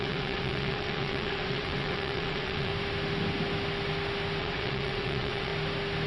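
Airbus A320 cockpit audio between radio calls: a steady hiss with a steady hum running through it, unchanging throughout.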